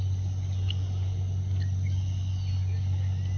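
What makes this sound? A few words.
vehicle engine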